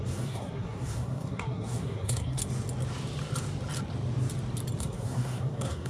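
Hands crumbling homemade khoya on a flat stone slab: soft rubbing with scattered light clinks of the bangles on the wrists, more of them in the second half, over a low steady hum.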